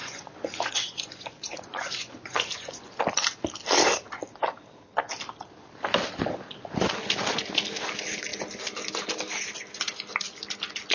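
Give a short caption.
Close-up sounds of a person eating rice mixed with chicken curry by hand: chewing large mouthfuls, with many irregular sharp mouth clicks, and fingers mixing the rice and curry on the plate.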